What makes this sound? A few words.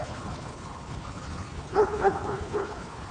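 dog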